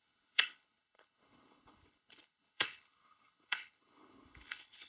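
A few sharp, brief clicks and fainter ticks from hand work with a plastic squeeze bottle of leather glue and a wooden stick, spread over about three seconds in near silence.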